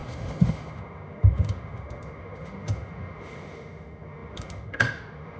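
Small handling sounds at a kitchen counter: a few dull knocks and light clicks, and a sharp clink with a short ring about four and a half seconds in. They come as a plastic lid is taken off a stainless steel tumbler and set down, and a plastic honey bottle is picked up.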